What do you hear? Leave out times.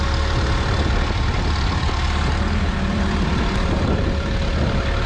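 An engine running steadily at a constant pace.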